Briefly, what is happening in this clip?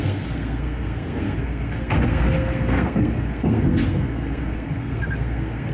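Inside a Skyrail suspended people-mover car.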